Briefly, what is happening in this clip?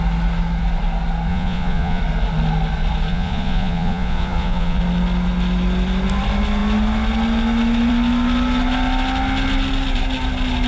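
Kawasaki Z750's inline-four engine running under way.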